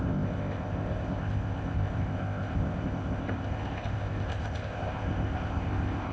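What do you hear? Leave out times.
Mini excavator's diesel engine running steadily as the machine digs.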